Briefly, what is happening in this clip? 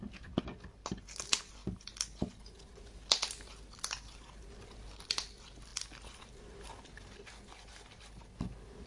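Hands kneading and squishing red glitter slime.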